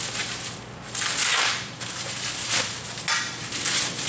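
Plastic wrapping crinkling and tearing as it is cut and stripped off a rolling shutter's base stop angle, in several rustling bursts, the loudest about one and a half seconds in, with a sharp click just after three seconds.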